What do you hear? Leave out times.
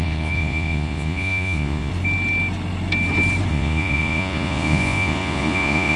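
Hidromek 102B Alpha A5 backhoe loader's diesel engine running under load, its pitch rising and falling as it works.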